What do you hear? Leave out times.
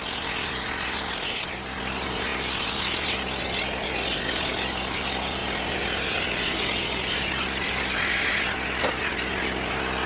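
An engine idling steadily.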